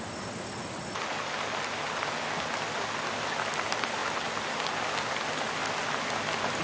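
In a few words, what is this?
rain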